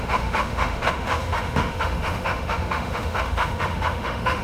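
Pregnant Cane Corso panting rapidly and evenly, about five breaths a second: the heavy panting of a dog in labor during contractions.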